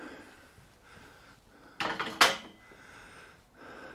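Metal workshop items being handled: soft rattling and two sharp metallic knocks about two seconds in, half a second apart.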